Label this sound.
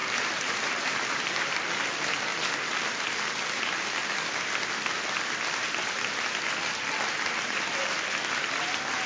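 audience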